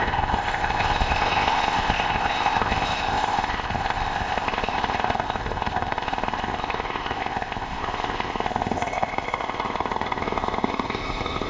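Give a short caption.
Aérospatiale SA 341F Gazelle helicopter hovering low and drawing closer: a steady high turbine whine over the rotor noise.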